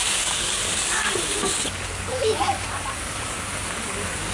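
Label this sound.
frying food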